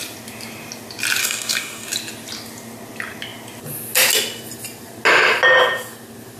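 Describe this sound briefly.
A hand-held metal citrus squeezer being handled and pressed on a lime half, with quiet scraping and handling sounds.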